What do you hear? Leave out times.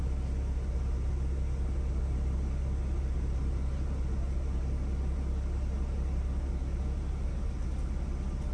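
Small passenger ferry's engine running with a steady low drone, heard from the open side deck. It eases off briefly.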